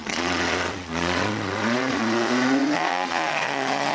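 Off-road trial buggy's engine revving up and down under load as it climbs over rocks, with a short burst of noise about a third of a second in.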